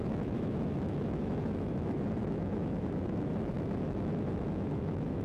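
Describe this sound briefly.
Jet airliner's cabin noise on the landing rollout.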